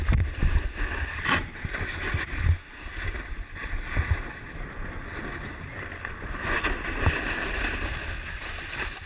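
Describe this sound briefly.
Snowboard sliding and scraping over snow through a run of turns, a steady hiss with louder scrapes.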